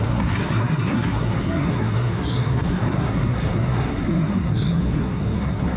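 Steady low rumble of distant city traffic, with a bird's short high chirp twice, about two seconds apart.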